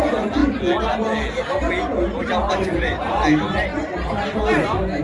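Many people talking over one another: the steady chatter of a crowded room of guests, with no single voice standing out.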